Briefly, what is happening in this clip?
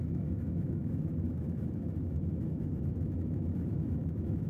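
Cabin noise of a jet airliner climbing just after takeoff: the engines at high power and the rushing air make a loud, steady low drone.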